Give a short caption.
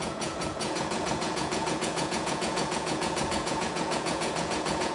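CNY E960 computerized embroidery machine stitching, its needle clattering in a fast, even rhythm.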